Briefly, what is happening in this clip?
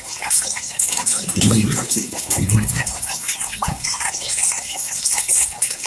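Dry grass stems crackling and rustling as they are woven by hand, over water dripping and trickling into a pond.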